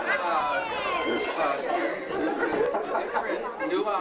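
Several people talking over one another, with a woman laughing at the start.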